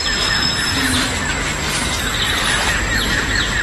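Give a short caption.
Tropical forest ambience: insects keep up a steady high-pitched whine and rapid repeated chirping, with scattered bird calls.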